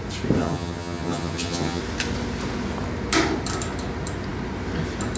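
Irregular metallic clicks, clinks and knocks of hand tools (socket, extension and ratchet) being handled and worked on seat bolts, over a low steady hum.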